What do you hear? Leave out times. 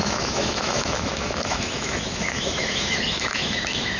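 Birds chirping in the woods, with a few sharp clicks and taps from a metal camp pot being handled.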